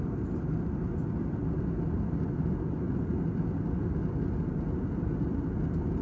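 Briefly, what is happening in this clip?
Steady, low drone of an airliner cabin in cruise, the jet engines and rushing air heard from a window seat.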